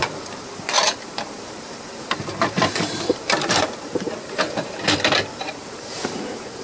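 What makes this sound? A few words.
ball machine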